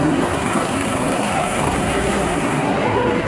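City street traffic noise, with a black cab running slowly past close by.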